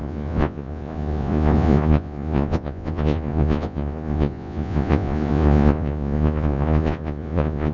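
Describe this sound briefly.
A moving diesel-hauled train heard from on board, with wind buffeting the microphone over the locomotive's steady low drone. Frequent, irregular clicks and knocks come from the wheels on the rails.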